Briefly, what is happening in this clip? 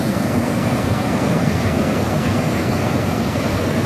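Ocean surf breaking and foaming: a loud, steady rush of waves with no single crash standing out.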